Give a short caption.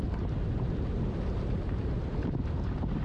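Wind buffeting the microphone of a camera carried by a downhill skier, with skis hissing over the snow beneath. The hiss swells now and then.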